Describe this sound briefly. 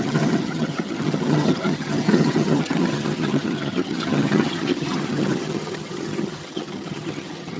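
Dog sled moving over a packed snow trail behind a running husky team: a steady scraping of the runners on snow with an uneven rhythm of soft thuds.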